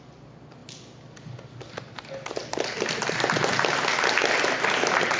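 Audience applauding: a few scattered claps about a second in, quickly building into steady full applause.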